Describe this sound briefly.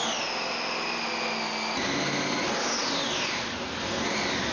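Roots-supercharged 406 small-block Chevy V8 with 32 valves and two carburettors, run hard on an engine dyno, with a high whine riding over the engine note.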